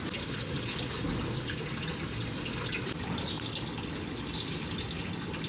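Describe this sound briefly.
Outdoor ambience in several short takes, the sound changing abruptly at each cut.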